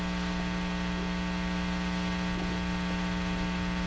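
Steady electrical mains hum in the recording: a faint, unchanging hum made of many evenly spaced stacked tones.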